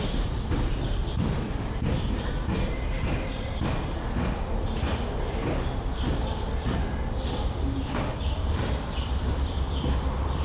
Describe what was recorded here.
my neighbour is cleaning his carpet after a party